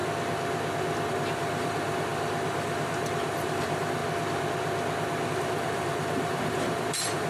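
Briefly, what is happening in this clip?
An engine running steadily under an even hiss of falling rain.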